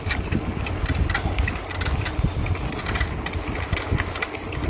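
Folding bike rolling along an asphalt lane, heard through the handlebar-mounted camera: a steady low rumble with irregular clicks and rattles from the bike. A brief high double chirp about three seconds in.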